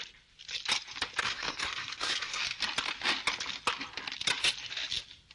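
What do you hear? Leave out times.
Animal sounds from a film soundtrack played over a hall's speakers.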